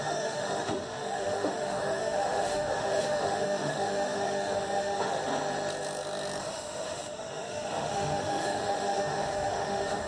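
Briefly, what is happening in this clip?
Slipper edge-grinding machine running: its motor hums steadily while foam flip-flop soles are pressed against the spinning wheel, adding a rough grinding hiss that comes and goes as each sole is worked.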